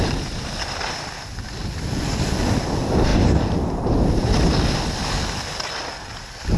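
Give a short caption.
Skis scraping and carving over hard-packed snow, with wind buffeting an action camera's microphone.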